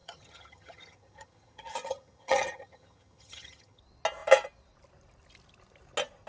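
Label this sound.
mess tin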